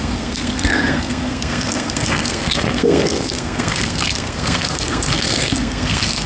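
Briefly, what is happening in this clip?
Fingers mixing cooked white rice into pork curry gravy on a plate: many small wet clicks and smacks.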